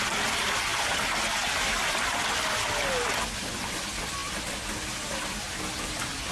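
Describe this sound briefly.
Wet, squelching hiss of hands rubbing a watery marinade into raw pork ribs on a tray.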